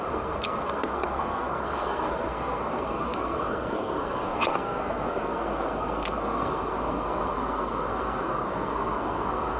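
A steady outdoor rush of flowing river water and breeze. Over it come a few short sharp clicks from a spinning rod and reel being handled during casting and retrieving.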